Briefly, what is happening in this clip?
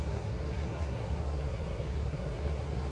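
Steady low rumble of a city bus under way, its engine and road noise heard from inside the passenger cabin.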